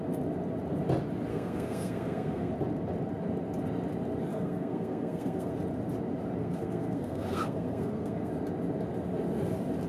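Steady running noise of an E231-series electric train heard from inside a carriage while it runs at speed, the wheels rumbling on the rails. A single sharp knock about half a second in is the loudest moment.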